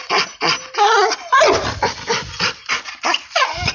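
Pocket bully dogs panting hard in quick, short breaths, about three a second, with a few short yelps and barks mixed in.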